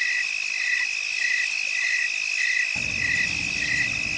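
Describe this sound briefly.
Night insect chorus.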